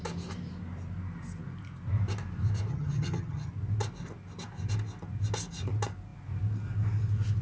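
Marker pen writing on paper: short scratchy strokes as a word is written out. Underneath, a low hum pulses on and off from about one and a half seconds in.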